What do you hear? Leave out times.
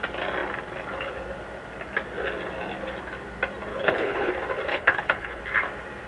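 Skateboard wheels rolling on a concrete bowl in short hazy runs, broken by a dozen or so sharp clacks of the board hitting the concrete and coping. It sounds thin and dull, played back off old videotape.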